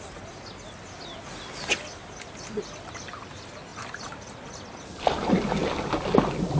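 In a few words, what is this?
water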